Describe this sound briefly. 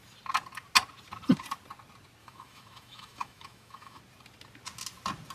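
Small scattered clicks, taps and scrapes of fingers handling an IC and pressing it into its socket on a Commodore 64 motherboard.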